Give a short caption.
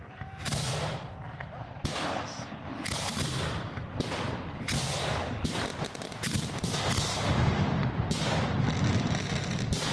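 Aerial fireworks shells firing from racks of mortar tubes, a rapid, irregular series of loud bangs.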